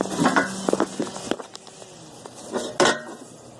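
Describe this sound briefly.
Crowbar clanking and prying against a metal folding chair.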